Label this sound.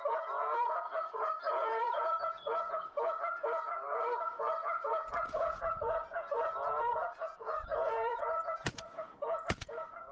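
goose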